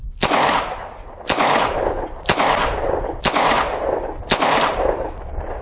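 Five shots from a Smith & Wesson 642 snub-nose .38 Special revolver firing AMMO Inc. ammunition double action, about one a second. Each shot trails off in a long echo.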